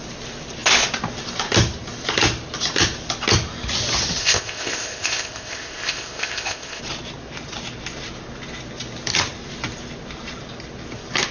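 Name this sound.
trading cards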